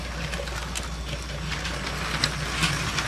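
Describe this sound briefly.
Battery-powered LEGO train running on plastic track: a steady motor hum and the rattle of the wheels on the rails, with a few sharp clicks.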